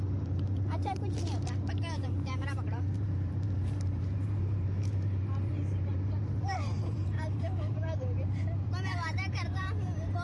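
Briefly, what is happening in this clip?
Car interior noise at motorway speed: a steady low drone from engine and road, with children's voices calling out over it again and again.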